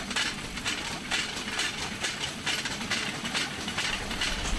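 Steel wheels of a rail bike rolling along the rails, with clicks from the rail joints a few times a second. A low rumble grows louder near the end.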